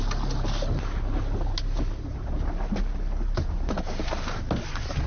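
Boat engine running steadily at trolling speed, a low rumble, with several sharp clacks of plastic tackle boxes being picked up and set down on a rubber deck mat.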